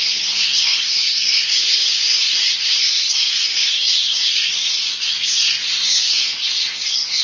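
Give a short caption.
Many caged budgerigars and lovebirds chirping and chattering all at once, a loud, unbroken din of high chirps with no pauses.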